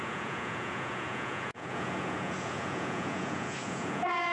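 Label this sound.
train horn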